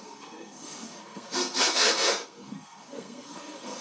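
Play parachute fabric rustling as it is gathered and handled on the floor: one short rustle of under a second, about halfway through.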